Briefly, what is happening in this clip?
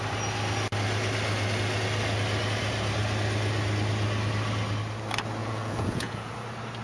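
1991 Chevrolet S10 pickup's engine idling steadily, with wind noise on the microphone and a few sharp knocks.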